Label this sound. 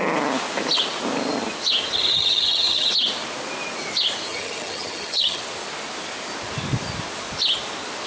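puppies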